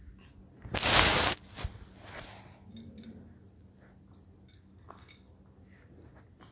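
Phone handling noise: a brief loud rustle against the microphone about a second in, a click just after, then faint scattered rustles and clicks as the phone is repositioned, over a low steady hum.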